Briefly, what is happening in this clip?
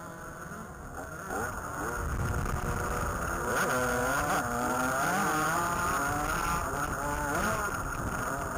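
Dirt bike engine revving hard while riding, its pitch climbing and falling again and again as it winds up and shifts or backs off.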